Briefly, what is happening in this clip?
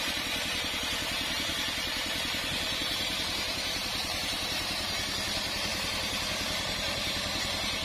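Engine-driven band sawmill running steadily, its motor and blade going at an even, unchanging pace.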